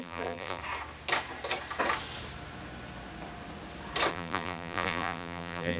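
A few scattered light clicks and knocks of handling at a table, with a brief faint voice near the start.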